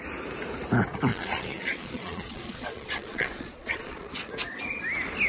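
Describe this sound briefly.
A small terrier making a few short vocal sounds while it plays with a ferret.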